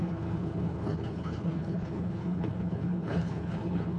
Morasko, Poligonowa Road, at garbage truck depot - industrial lawn mower and peafowls
recorded at a bus stop near garbage truck company. they keep a bunch of peafowls on their premises. bird's call can be heard a few times. a worker mows the grass around the place on a big mower. various objects get under the blades, sounds of them being mangled are to be heard.